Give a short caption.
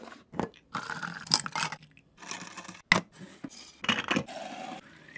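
Kitchen food-prep sounds: quick clicks and taps of dishes, utensils and containers, broken by several short spells of running or pouring water, with brief pauses in between.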